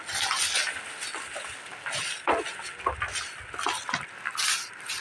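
Scattered light clicks, taps and rustles from a phone being carried while walking, with no steady sound underneath; it cuts to dead silence abruptly near the end.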